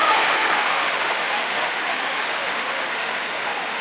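Tennis crowd applauding the end of a point, loudest at the start and slowly dying away.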